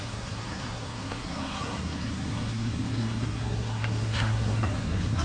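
A vehicle engine running with a low, steady hum that grows gradually louder as it comes closer, with a few scattered light clicks.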